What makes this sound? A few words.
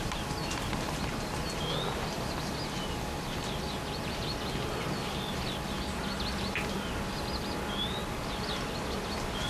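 chirping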